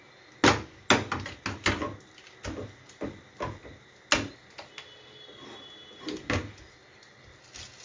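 Plastic spatula knocking and scraping against a non-stick frying pan while stirring thick cheese sauce: a run of irregular clacks, loudest about half a second in.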